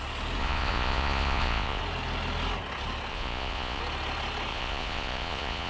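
Diesel engine of an M142 HIMARS rocket launcher truck running at low speed as the heavy six-wheeled truck rolls forward, a steady low drone with a broad hiss over it; the low drone shifts about one and a half seconds in.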